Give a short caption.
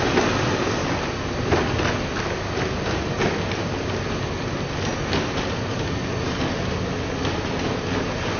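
Steady hiss of shop room noise, with scattered light clicks and taps.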